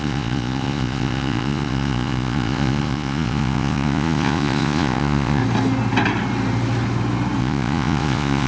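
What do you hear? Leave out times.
Diesel engine of heavy earth-moving machinery running steadily at a constant pitch, with a few sharp knocks scattered through.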